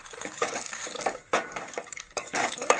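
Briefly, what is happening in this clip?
Steel spoon scraping and clinking irregularly against an aluminium pot while crushed roasted peanuts are stirred into thick jaggery syrup.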